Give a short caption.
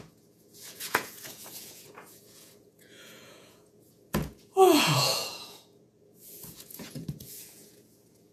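A woman yawning.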